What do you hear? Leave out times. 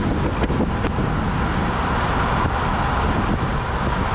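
Wind buffeting the microphone over steady road and engine noise while travelling at highway speed.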